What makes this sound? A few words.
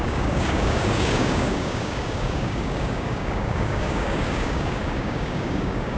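wind noise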